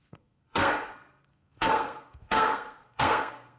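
Claw hammer striking a pine board four times in quick succession, each blow ringing briefly. The blows drive the heads of sheetrock nails lying beneath the board into its underside, so their impressions transfer the drawn lines onto the wood.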